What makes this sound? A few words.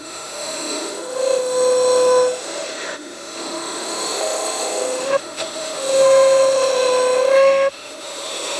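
wood lathe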